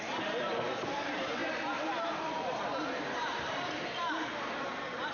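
Many overlapping, indistinct voices of a crowd talking and calling out in a large, echoing hall, with a few dull thuds.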